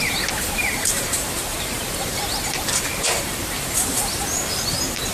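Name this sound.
bird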